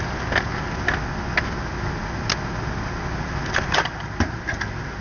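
Scattered light clicks and taps, about nine in all, as small tools and parts are handled and set down on a workbench, among them a spool of solder put down on the cutting mat.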